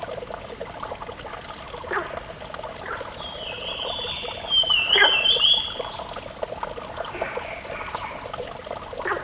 三角崙, 魚池鄉五城村, Nantou County - Flow and Frogs sound
Flow, Bird sounds, Frogs chirping, Firefly habitat area, Dogs barking
Zoom H2n MS+XY
Nantou County, Puli Township, 華龍巷164號, 20 April